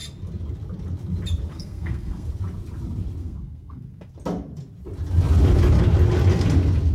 Sound effects > Other mechanisms, engines, machines
MACHElev Opening-Closing-Close Up GILLE DüSSELDORF Zoom H3VR 2025-11-27 BFormat 1.1 16
Ambisonics Field Recording converted to B-Format. Information about Microphone and Recording Location in the title.
3D, ambisonics, binaural, elevator, spatial